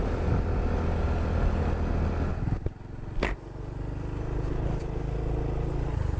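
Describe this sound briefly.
Honda Pop 110i's small single-cylinder four-stroke engine running steadily as the motorcycle rides along.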